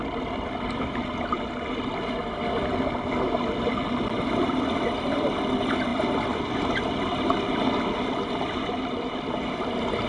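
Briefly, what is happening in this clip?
Water rushing along a moving boat's hull, heard underwater through a camera housing as a steady churning noise.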